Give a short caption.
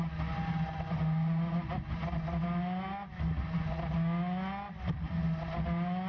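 Two-stroke 250 cc twin-cylinder PVP superkart engine at racing speed, heard from onboard the kart.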